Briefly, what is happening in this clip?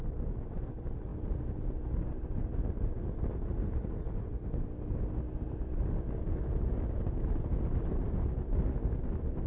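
Steady heavy wind noise rushing over the microphone of a BMW R1150GS motorcycle riding at highway speed, with the bike's boxer-twin engine running faintly beneath it.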